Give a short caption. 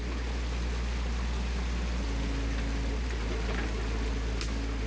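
Excavator's diesel engine idling steadily, together with water rushing through a breach in a beaver dam. Occasional short clicks and snaps come through on top.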